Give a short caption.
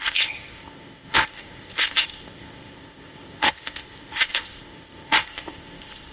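Small gun fired at a paper target.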